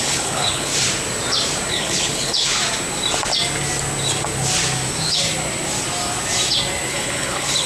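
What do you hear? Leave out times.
Outdoor ambience with a bird giving short, high chirps over and over, over a low steady rumble.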